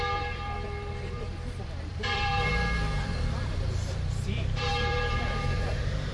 "Round Noon bells on September 8th, Tuesday in the time of COVID19" Soundwalk
Chapter CXXX of Ascolto il tuo cuore, città. I listen to your heart, city
Tuesday, September 8st, 2020, San Salvario district Turin, walking to Corso Vittorio Emanuele II and back, five months and twenty-nine days after the first soundwalk (March 10th) during the night of closure by the law of all the public places due to the epidemic of COVID19.
Start at 11:51 a.m. end at 00:17 p.m. duration of recording 25’46”
The entire path is associated with a synchronized GPS track recorded in the (kmz, kml, gpx) files downloadable here: